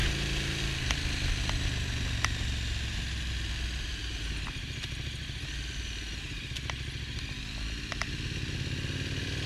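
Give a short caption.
KTM 1290 Super Duke R's V-twin engine heard from the rider's seat.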